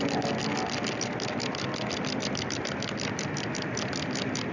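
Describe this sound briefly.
Skate tool working the nuts on a skateboard truck's mounting hardware. A few separate metal clicks come first.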